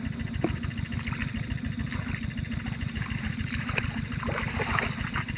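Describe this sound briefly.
A small engine running steadily with a fast, even low throb, over trickling and splashing water.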